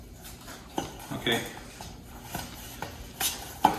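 Soft, scattered knocks and scrapes of a metal cake pan being handled while a stick of butter is rubbed around inside it to grease it, with a few short clicks over a quiet background.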